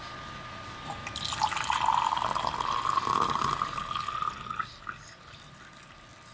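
Hot water poured from a kettle into a ceramic mug, splashing and filling. It starts about one and a half seconds in and stops about five seconds in, its pitch rising slightly as the mug fills.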